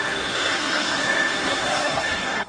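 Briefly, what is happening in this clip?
Leaf blower running, its air stream aimed at a person's face.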